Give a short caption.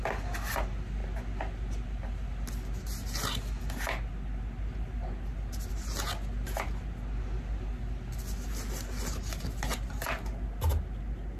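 Tarot cards handled one by one.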